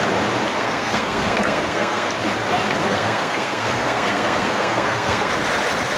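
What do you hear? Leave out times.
Steady rushing, churning water driven by the steam pumping station's scoop wheel.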